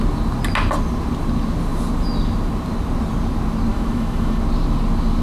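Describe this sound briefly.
Steady low hum and hiss of room background noise.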